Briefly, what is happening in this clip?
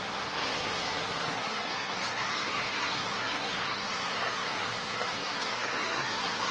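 Road traffic going by: a steady hiss of tyres and engines.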